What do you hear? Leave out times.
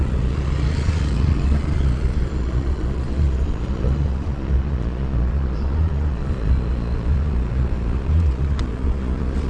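Steady low rumble of road vehicles.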